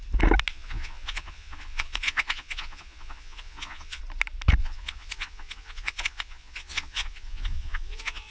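Raindrops tapping on the camera housing in quick, irregular clicks over a low wind rumble, with two heavier thumps, about half a second in and about halfway. A voice comes in near the end.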